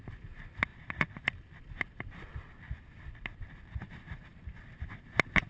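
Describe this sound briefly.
2011 Canyon Nerve AM 7 full-suspension mountain bike rattling and knocking as it rides fast down rough dirt singletrack over roots.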